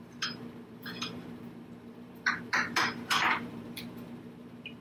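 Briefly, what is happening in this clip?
Dishes and utensils clinking and knocking on a kitchen counter: a few scattered clicks.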